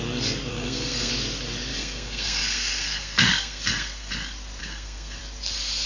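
A man clearing his throat and coughing close to a microphone: one sharp cough about halfway through, then several shorter rasps, with hissing breaths drawn in before and after. A steady low electrical hum runs underneath.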